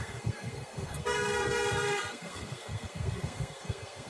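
A vehicle horn sounds one steady honk lasting about a second, over a low, uneven rumble.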